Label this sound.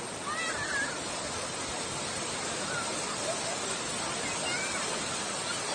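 ocean surf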